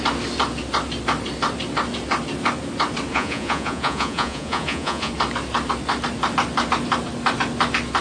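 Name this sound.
clicking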